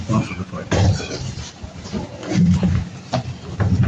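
Brief, indistinct low voices in a small room, twice, with a few sharp knocks and clicks of the recording phone being handled.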